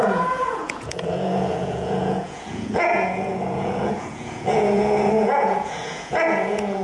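Two dogs growling and grumbling at each other in snarling back-and-forth stretches of about a second each, with short breaks between. They are squaring off over a chew bone.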